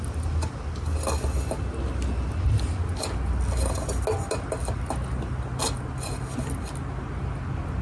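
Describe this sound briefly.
Scattered metal clicks and scrapes of a plier-type oil filter wrench gripping and turning a new spin-on oil filter as it is tightened past hand-tight.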